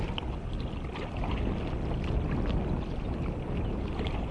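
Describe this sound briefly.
Kayak being paddled: the paddle dipping and splashing in the water, over a steady low rumble of wind on the camera microphone.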